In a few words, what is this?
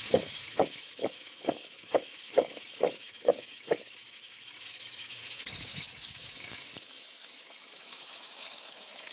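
frying oil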